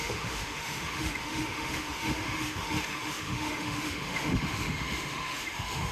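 Steady low rumble with a faint, slightly wavering motor whine, as of a small vehicle travelling along a paved path.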